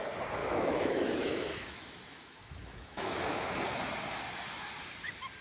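Ocean waves breaking on a beach: a wave crashes in at the start and washes out, and a second surge comes in about three seconds later and fades.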